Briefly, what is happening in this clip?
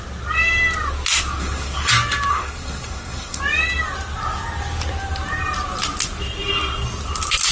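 A cat meowing repeatedly, in short rising-and-falling calls, while sharp clicks and snaps come from crab shells being broken apart by hand.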